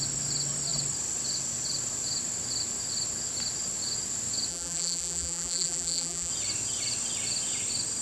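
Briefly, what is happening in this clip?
Insect chorus in the woods.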